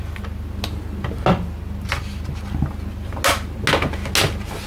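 A handful of short, sharp clicks and crackles of paper as a printed sheet is peeled off a homemade gelatin printing plate and handled, the loudest three close together about three and a half seconds in, over a faint low hum.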